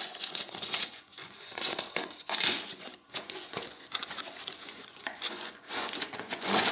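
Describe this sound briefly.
A cardboard toy box being opened and unpacked: cardboard scraping and flexing, plastic-bagged plastic track pieces crinkling and clattering as they are pulled out, and a paper instruction sheet rustling.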